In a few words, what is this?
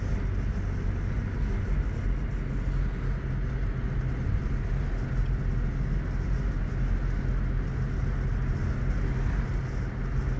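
car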